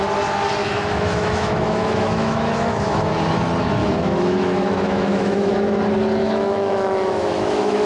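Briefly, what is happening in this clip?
Several race truck engines running hard on a dirt oval, overlapping as the trucks lap. Their pitch keeps rising and falling as they speed up on the straights and back off into the turns.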